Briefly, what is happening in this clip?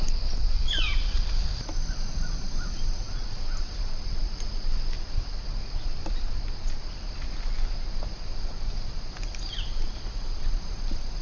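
Outdoor woodland ambience.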